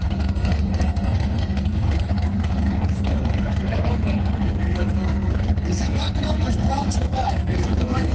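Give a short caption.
V8 engine of a Chevrolet Chevelle SS muscle car idling, loud and steady, waiting in the burnout box.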